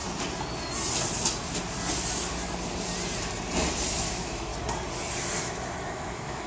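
Steady low room rumble of a busy office kitchen, with several short hissing noises over it.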